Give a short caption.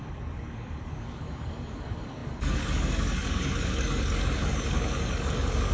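Street traffic.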